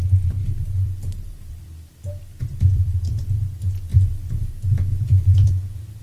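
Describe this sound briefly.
Typing on a computer keyboard: a run of key clicks over a low rumble that comes and goes with the keystrokes.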